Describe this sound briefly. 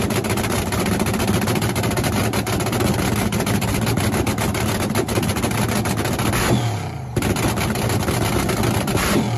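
Supercharged V8 of a vintage front-engine dragster running at idle with a loud, rough, crackling cackle, broken by four brief drops in level.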